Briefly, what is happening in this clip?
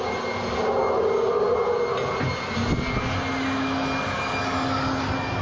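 Dark-ride monorail car running along its track through the cave: a steady mechanical hum and rumble.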